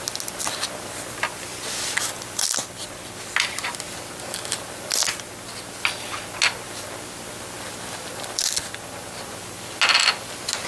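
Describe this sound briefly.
Small scale-model car parts being handled and fitted together by gloved hands: scattered sharp clicks and taps as wheels and brake discs are pressed onto the chassis, a few of them louder.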